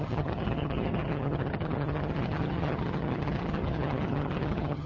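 BMW 330Ci's straight-six engine running close up in the engine bay with its newly fitted water pump, under a loud rush of air over the microphone.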